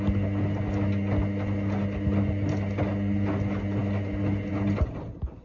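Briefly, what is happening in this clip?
Hoover DynamicNext front-loading washing machine in its main wash: the drum motor hums steadily as it turns the wet laundry, which knocks and tumbles inside.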